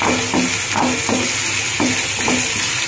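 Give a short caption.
Chopped onions and curry leaves sizzling in hot oil in a non-stick kadai.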